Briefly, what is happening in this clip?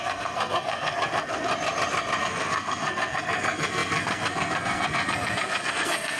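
WDG3A diesel locomotive's ALCo 251 engine working hard under full throttle as it accelerates.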